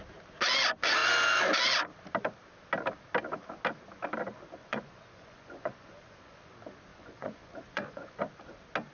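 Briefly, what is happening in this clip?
Motor of a mini radio-controlled boat, heard from a camera on its hull, running in bursts with a steady whine that cuts in and out several times.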